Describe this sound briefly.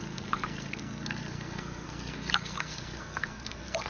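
Water trickling and dripping off a gill net as it is pulled hand over hand out of the river, with small splashes and light knocks of the net and floats.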